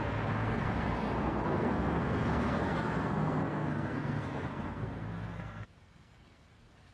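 Road traffic noise with a vehicle engine running close by, swelling and then easing off, cut off abruptly about six seconds in to a quiet outdoor hush.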